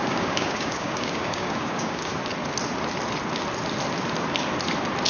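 Water dripping through a leaking roof into a shallow puddle on the floor: many small, irregular splashes over a steady patter of falling water.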